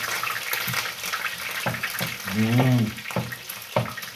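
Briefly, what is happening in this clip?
Wooden spoon knocking and scraping in a steel pot as thick ugali is stirred and pressed.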